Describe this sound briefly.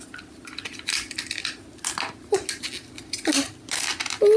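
Packaging being handled: irregular crinkling and rustling with scattered small clicks and knocks, broken by a few short vocal murmurs.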